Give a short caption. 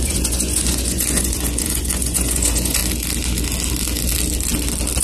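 Omelet sizzling in a frying pan.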